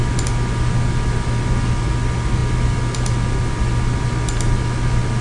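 A few faint computer mouse clicks, each a quick double tick of press and release, over a steady low electrical hum.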